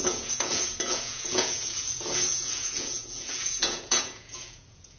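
A metal spoon stirring and scraping whole black urad dal and dried red chillies as they dry-roast in a metal kadai: grains rustling and the spoon clinking against the pan in repeated strokes. The stirring stops about four and a half seconds in.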